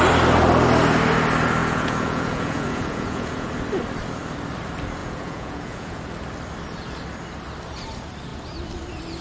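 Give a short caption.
Lakeside ambience: birds chirping and calling over a steady rush of wind and water.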